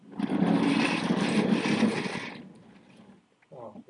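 Office chair on caster wheels rolled across a hard floor: a loud rattling rumble for about two and a half seconds that fades out.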